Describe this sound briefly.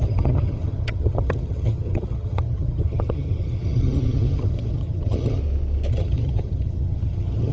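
Wind buffeting the camera microphone outdoors, a steady low rumble.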